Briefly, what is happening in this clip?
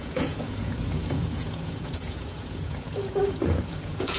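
Masala paste frying and bubbling in hot oil in a metal kadai, with a few sharp clicks through it.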